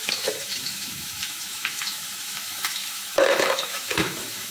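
Cubed potatoes frying in oil in a kadhai, sizzling steadily. A metal spatula clicks against the pan now and then, then knocks and scrapes against it three times in the last two seconds.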